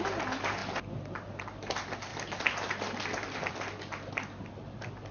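Applause from a room of people: a steady patter of scattered hand claps.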